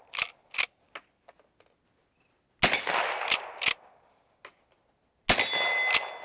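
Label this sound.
rifle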